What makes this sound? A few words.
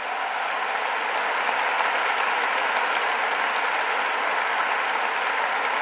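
applause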